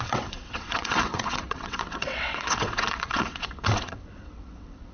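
Plastic packaging crinkling and rustling as a makeup-remover wipe is pulled out, with a sharp snap near four seconds in.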